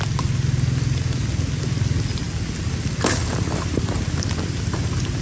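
Steady heavy rain falling on foliage, with a single sharp click about three seconds in.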